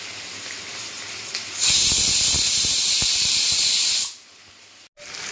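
Pressure cooker on a gas flame letting off steam through its weighted whistle: a loud hiss that starts suddenly about one and a half seconds in, lasts about two and a half seconds and stops abruptly, the sign that the cooker has come up to pressure. A fainter steady hiss comes before it.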